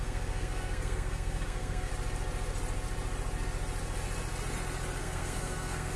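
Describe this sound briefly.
Zetor 5011 tractor's diesel engine running steadily while it pulls a plough.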